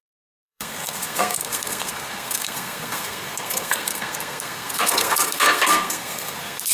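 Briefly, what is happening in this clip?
Sharp clicks and light wooden knocks as kindling sticks and a lighter are handled against a folding steel fire grill while a small fire is being started.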